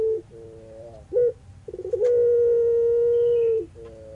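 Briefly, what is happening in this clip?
Puter pelung dove (a white collared dove) cooing.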